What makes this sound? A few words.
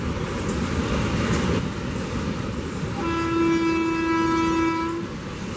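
train horn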